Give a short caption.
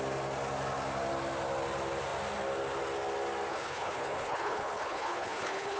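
Airboat engine and propeller running steadily at an even speed.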